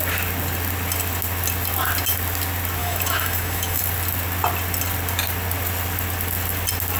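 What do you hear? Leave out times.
Beef satay skewers sizzling over a charcoal grill, with scattered small crackles and pops throughout over a steady low hum.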